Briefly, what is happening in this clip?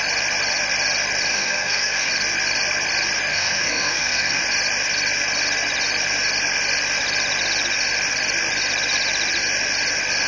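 Night chorus of frogs and insects: steady high-pitched trilling with a finer pulsing layer over it.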